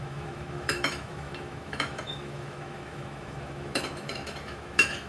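Metal fork and spoon clinking and scraping on a ceramic plate while eating. The sharp clinks come in small clusters every second or so, sharpest near the start and again near the end.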